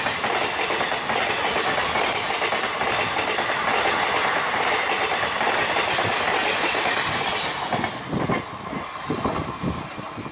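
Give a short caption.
Indian Railways passenger train passing close at speed. It starts as an uneven rumble as the train nears.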